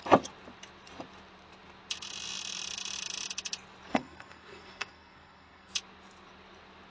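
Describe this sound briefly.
Hand tools and metal parts clicking, clinking and knocking against the engine's belt-drive components.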